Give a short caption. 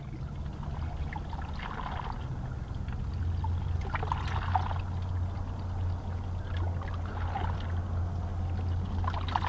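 Water sounds.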